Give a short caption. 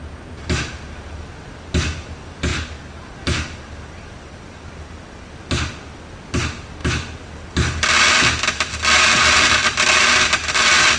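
Fireworks going off.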